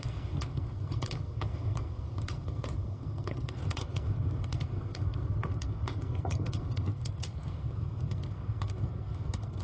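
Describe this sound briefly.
A run of irregular sharp clicks and taps.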